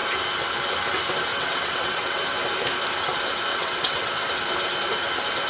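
KitchenAid Classic tilt-head stand mixer running steadily at low speed, its beater stirring softened butter in a stainless steel bowl: an even whirring with a constant high motor tone. A couple of faint clicks come about three and a half seconds in.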